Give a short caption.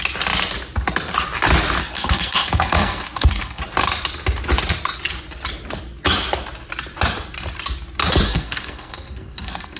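Toy model Plymouth Prowler being crushed under high-heeled platform sandals: irregular cracking, snapping and crunching of its parts.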